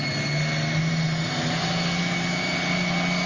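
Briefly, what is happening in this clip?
International 1066 pulling tractor's turbocharged diesel engine running flat out under the load of the sled.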